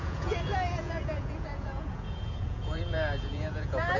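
Steady low rumble of an auto-rickshaw running through traffic, heard from inside its open passenger cabin, with wordless voices coming and going over it.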